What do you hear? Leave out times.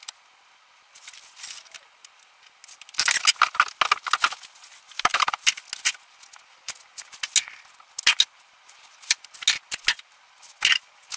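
Hard 3D-printed plastic exhaust mock-up pieces clicking and clattering as they are handled and pushed together. The sound comes as scattered sharp clicks and short rustling clusters with quiet gaps between them.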